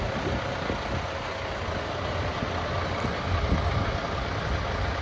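2012 International ProStar+ day cab's MaxxForce diesel engine idling steadily, a low even rumble.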